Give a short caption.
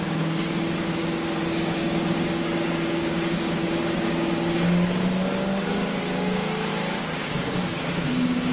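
First-generation Chevrolet Camaro's engine running on a chassis dyno, its pitch climbing in stages as it is run up, with a long steady stretch between the rises.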